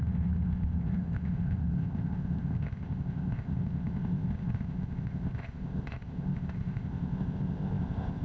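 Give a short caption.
Wind buffeting an action camera's microphone on a road-bike descent at 40 to 55 km/h, a loud steady low rumble.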